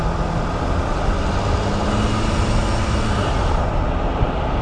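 Vehicle running at low speed along a street, with a steady low engine hum under tyre and road noise. A higher hiss swells and then fades about three seconds in.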